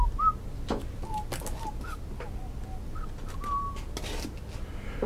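Soft, broken whistling under the breath, short notes with small slides in pitch, with scattered light clicks.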